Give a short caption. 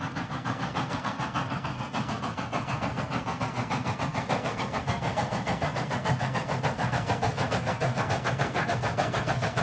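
Steam locomotive hauling a freight train past, with the wheels of its freight cars clicking over the rail joints.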